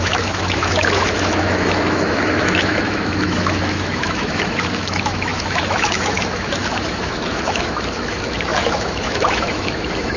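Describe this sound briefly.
River water flowing and rushing over a shallow riffle, a steady wash of noise.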